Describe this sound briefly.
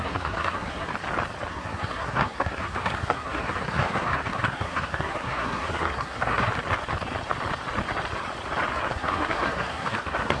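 Passenger train running, heard from on board: a steady rush of wheel and track noise thick with small clicks and knocks, swelling louder a few times.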